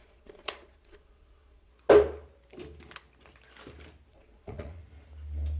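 A sharp knock about two seconds in, then rustling and low thudding as a person gets up from a chair at a wooden table and moves away.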